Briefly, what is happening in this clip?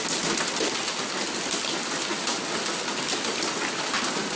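Hail and rain falling on a car and the ground around it: a dense, steady patter full of sharp ticks.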